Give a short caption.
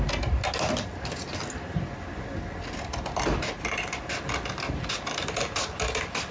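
Scissors snipping through folded green card, cutting out a leaf shape: a run of small, irregular crisp snips.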